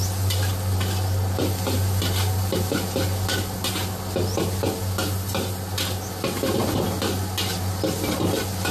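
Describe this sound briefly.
Fried rice sizzling in a wok as a metal spatula stirs it, scraping and knocking against the pan over a steady low hum.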